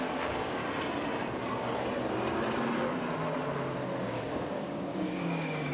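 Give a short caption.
A field of sprint cars racing laps, their V8 engines at high revs, the pitch falling again and again as cars pass by one after another.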